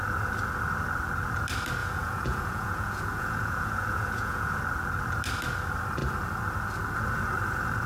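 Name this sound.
push button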